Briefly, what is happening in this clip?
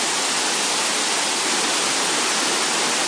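Handheld angle grinder with a cutting disc grinding grooves into hard river stone: a loud, steady grinding hiss that breaks off for a moment several times as the disc is lifted between cuts.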